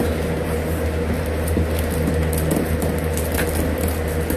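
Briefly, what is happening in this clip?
Hands handling a cardboard box, with scattered small clicks and rustles over a steady low room hum.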